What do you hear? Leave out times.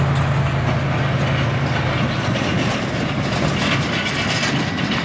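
Jet engines of an Icelandair Boeing 737 MAX rolling along the runway.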